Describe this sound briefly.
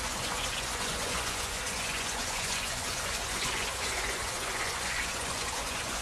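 Steady rushing outdoor ambience over the pond, heard as trickling or running water.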